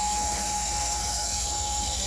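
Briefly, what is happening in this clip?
Loaded coal train passing close by behind a Union Pacific diesel locomotive: a steady, high-pitched squeal of steel wheels rubbing against the rail over the deep rumble of the locomotive and wheels.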